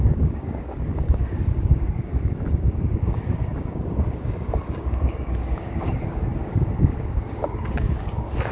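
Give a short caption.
Footsteps on rubble and debris.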